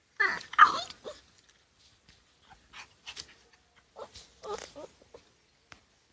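Podenco puppy yelping and whining. The loudest is a burst of high, pitch-bending yelps about half a second in, followed by several shorter, quieter whimpers over the next few seconds.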